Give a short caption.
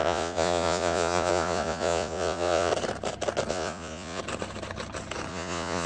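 Car driving along a road, a steady rush of tyre and road noise with engine hum, heard from the open trunk with the asphalt passing just below.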